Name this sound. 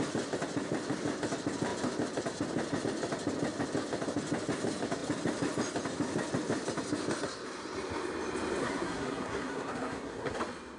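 freight train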